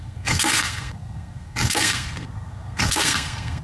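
FX Impact M4 .22 PCP air rifle firing three shots about a second and a quarter apart. Each is a sharp crack with a short fading tail.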